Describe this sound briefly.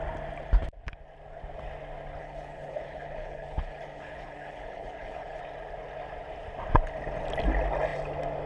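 Muffled underwater pool sound: swimmers' water noise with a steady low hum, and a few sharp knocks.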